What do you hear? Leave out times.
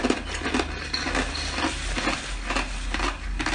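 Frozen ice being bitten and chewed close to the microphone: a rapid, uneven run of sharp crunches and cracks, with a steady low hum underneath.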